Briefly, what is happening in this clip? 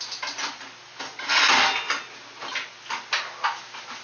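Bicycle rear wheel being handled and fitted back into the frame: scattered clicks, knocks and chain rattles.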